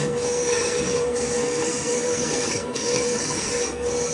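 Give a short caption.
Wood lathe running while a turning tool scrapes and cuts into a spinning wood-and-resin blank, a continuous rasping noise over the lathe's steady hum, broken by a few short pauses.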